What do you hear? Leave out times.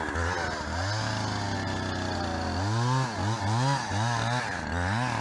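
Two-stroke Husqvarna 365 chainsaw running, its engine speed rising and falling in repeated surges, with stretches of steadier, lower running between.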